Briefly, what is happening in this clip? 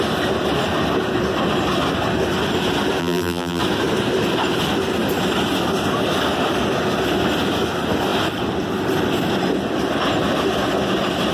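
Freight train of covered hopper cars rolling past: loud, steady rumble and clatter of steel wheels on the rails.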